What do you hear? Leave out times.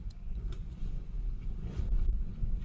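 Motorcycle engine running at low speed while ridden.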